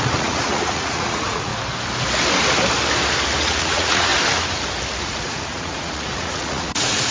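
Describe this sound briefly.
Heavy rain and running floodwater: a dense, steady hiss that changes abruptly a couple of times as one recording cuts to the next.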